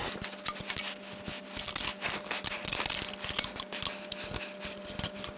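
Sharp, irregular metallic clicks and clinks from the leg assembly of a Grace Co. Continuum longarm quilting frame as it is handled and its telescoping height section adjusted. A faint steady hum sits underneath.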